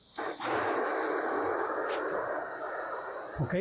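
Handheld gas torch starting up about half a second in, then burning with a steady hissing flame while heating a copper pipe joint for soldering.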